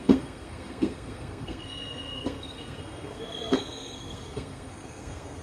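Passenger train coach wheels rolling slowly through the station, giving about five irregular sharp knocks as they cross rail joints, with short high-pitched wheel squeals in between over a low rumble.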